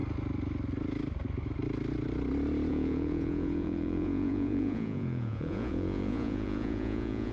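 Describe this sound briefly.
Youth 58/65cc-class motocross bike engine heard from the rider's position, revving up and down continuously under race riding.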